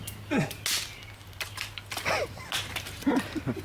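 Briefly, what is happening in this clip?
Hatchet striking and splitting kindling wood: a few separate sharp cracks.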